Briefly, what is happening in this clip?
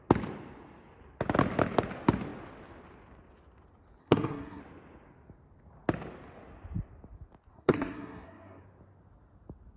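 Aerial fireworks exploding.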